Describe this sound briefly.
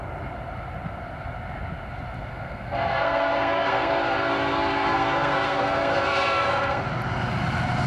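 A CSX diesel freight locomotive's air horn sounds a multi-note chord in three long blasts, the last one dropping in pitch as the locomotive passes.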